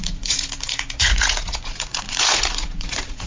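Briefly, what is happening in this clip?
Hands handling a stack of trading cards with crinkling of a foil card-pack wrapper.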